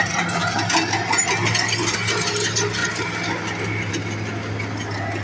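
An engine running steadily with a low, even hum, with irregular clatter and outdoor noise over it.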